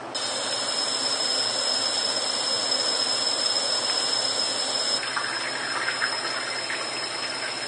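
Kitchen tap water running steadily into a homemade activated-carbon bottle filter and streaming out of its neck, splashing into the sink below.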